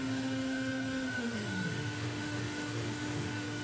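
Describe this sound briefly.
CNC machining centre's router spindle running at high speed with a steady multi-tone whine while machining a laminated MDF blank.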